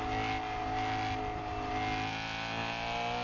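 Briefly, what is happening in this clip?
BMW E92 M3's V8 with an Akrapovic exhaust, heard from inside the cabin on track.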